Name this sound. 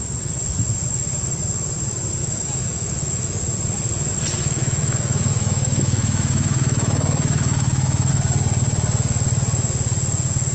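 insects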